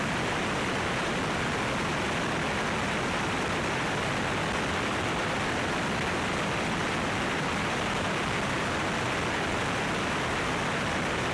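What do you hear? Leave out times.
Steady, even rush of airflow over a camera mounted outside a light airplane in cruise at about 160 knots.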